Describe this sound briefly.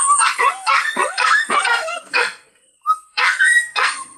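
Dog making a quick run of short barks and yips, each dropping in pitch.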